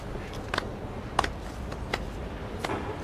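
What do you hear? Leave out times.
Scattered sharp, light clicks and taps over quiet room tone.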